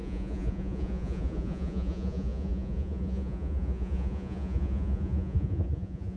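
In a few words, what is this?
engine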